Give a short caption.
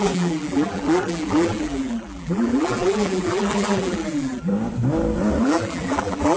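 Lamborghini Aventador's V12 engine being revved while standing still: about eight quick blips of the throttle, each rising and falling in pitch.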